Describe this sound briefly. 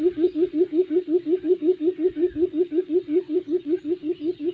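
Barred buttonquail giving its booming call.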